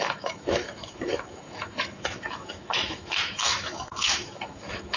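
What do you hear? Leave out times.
Close-miked eating of pani puri.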